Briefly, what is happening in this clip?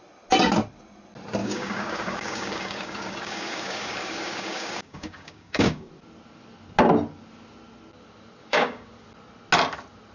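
Kitchen and table handling sounds.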